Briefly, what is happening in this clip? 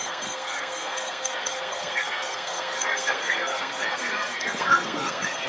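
Scattered shouts and calls from voices across a soccer field during play, distant and not forming clear words. A faint high-pitched pulsing sound runs underneath almost throughout.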